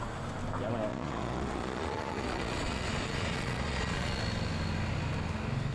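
A motor vehicle passing, its noise swelling to a peak about two seconds in and then fading, over a low steady rumble.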